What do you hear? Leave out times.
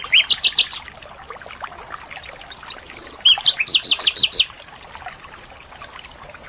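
Common nightingale singing.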